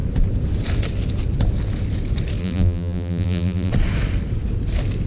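A hand digging tool striking into termite-nest earth, about six irregularly spaced blows, over a steady low rumble.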